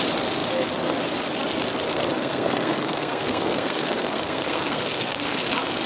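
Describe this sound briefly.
Steady sizzling and crackling of pulppang (chrysanthemum bread) batter cooking in a hot iron griddle mould, with fine scattered pops throughout.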